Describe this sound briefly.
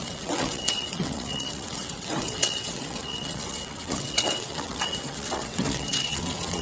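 Automatic flow-wrap pouch packing machine running, wrapping detergent cakes in film.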